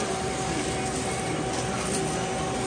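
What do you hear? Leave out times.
Steady machine hum over a constant background noise.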